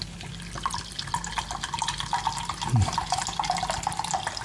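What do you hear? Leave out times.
Water pouring in a stream from a drinks can into a steel saucepan of dry rolled oats, splashing unevenly.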